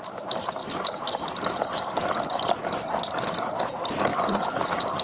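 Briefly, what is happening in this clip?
A toy slime mixer from a slime kit, turned fast by hand, making a steady whirring rattle with rapid clicking as it churns the slime.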